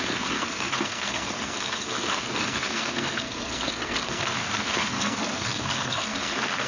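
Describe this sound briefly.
Shark upright vacuum cleaner running on carpet, sucking up a pile of hard, crunchy debris that clinks and rattles up into it in a steady hail of small clicks.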